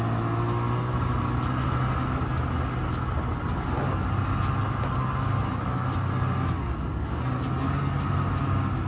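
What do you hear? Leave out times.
Ski-Doo 600 cc snowmobile engine running under way.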